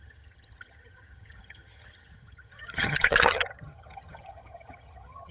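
Pool water lapping and splashing at the surface. A loud splashing rush comes a little past halfway as the waterproof camera dips under the water, followed by muffled underwater sound.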